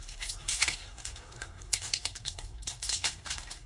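Foil wrapper of a Pokémon booster pack crinkling and crackling in the hands as it is handled and worked open at the sealed top, in quick irregular clicks, with a sharp crackle at the very start.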